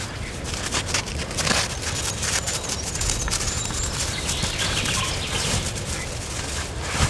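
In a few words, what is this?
footsteps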